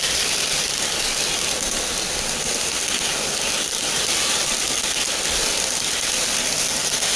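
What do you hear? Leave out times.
HO scale model freight train rolling past close by on sectional track: a steady rattling rumble of small metal wheels with many light clicks, as at rail joints.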